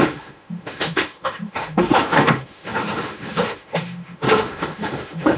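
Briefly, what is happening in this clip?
Irregular rustling, tapping and handling noises, close by, over a faint steady low hum.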